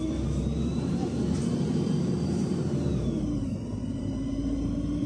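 Inside the cabin of a LiAZ 5292.67 city bus on the move, its YaMZ-53624 compressed-natural-gas inline-six runs through a ZF automatic gearbox. The engine note and a high driveline whine rise with speed, then drop away about three seconds in before building again.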